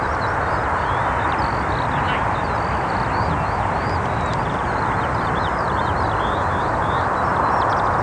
Contención Island Day 53 outer southwest - Walking to the sounds of Contención Island Day 53 Friday February 26th
The Drive Moor Place woodlands Oaklands Avenue Oaklands Grandstand Road Town Moor
A skylark murmers
reluctant to sing
in February sunshine
Flows of people
crisscross the moor
Jackdaw and common gull stand
as crows lumber into the wind
26 February 2021, 10:35